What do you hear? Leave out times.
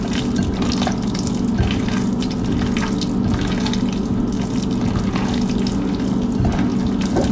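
Bare hands squishing and kneading a wet ground chicken meatloaf mixture in a glass bowl, with soft, irregular wet squelches and small clicks. A steady low hum runs underneath.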